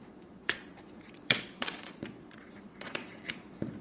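Black+Decker rotary tool, switched off, being handled in gloved hands at its nose where the cutting disc is mounted: scattered small clicks and taps, the loudest about one and a half seconds in.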